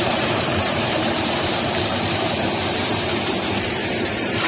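Water rushing steadily through the sluice gates of a small concrete check dam, spilling past wooden shutter planks and foaming into the canal below; the rush gets a little louder near the end.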